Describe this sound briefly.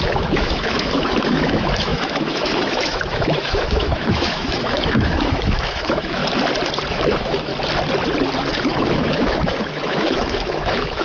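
Kayak paddle blades dipping and splashing in choppy sea water, with water sloshing against the plastic hull; a steady, noisy wash.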